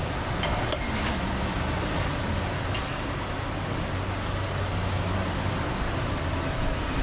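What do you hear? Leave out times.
Heavy diesel dump truck and earthmoving machinery running with a steady low engine drone. A few sharp knocks and clanks come through.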